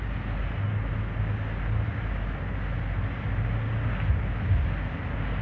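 Steady background hiss of the recording with a faint low hum that comes and goes, and no voice.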